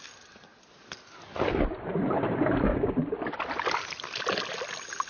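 Water splashing and sloshing in an ice-fishing hole as a hooked rainbow trout thrashes at the surface and is grabbed by hand and lifted out. It starts about one and a half seconds in and runs loud for about three seconds.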